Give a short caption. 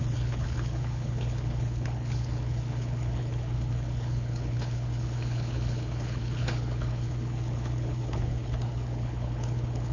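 Eggs frying in a skillet, sizzling quietly, with a spatula stirring and scraping the pan now and then.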